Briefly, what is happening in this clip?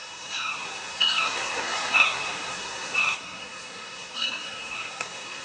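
Short, high yelping animal cries, several in quick succession and some falling in pitch, over a steady background hiss.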